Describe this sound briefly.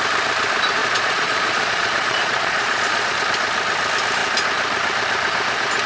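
Vintage tractor engines running steadily while pulling a plough through the field.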